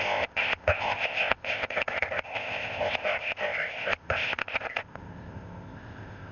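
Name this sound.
train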